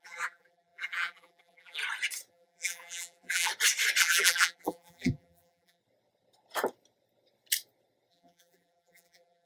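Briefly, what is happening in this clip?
Cardstock and patterned paper being handled and rubbed on a cutting mat: intermittent rustles, scrapes and light taps.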